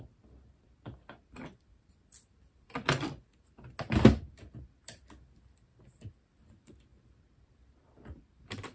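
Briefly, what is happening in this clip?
Plastic LEGO bricks clicking and clattering as pieces are handled and pressed together. The clicks come in irregular clusters.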